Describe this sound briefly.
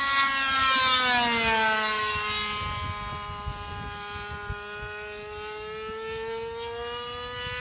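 A radio-controlled model airplane's motor and propeller whine overhead, the pitch rising and falling as it swoops and passes. It is loudest on three passes.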